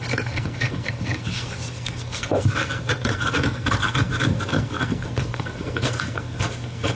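Utility knife blade scraping and shaving loose fibres from around holes bored in a thick book cover board: a continuous run of short scratchy scrapes.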